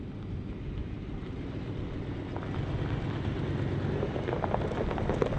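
A 1990s Ford F-series pickup running as it drives up on a gravel road, growing steadily louder as it approaches, with crackling of the tyres on gravel as it gets close.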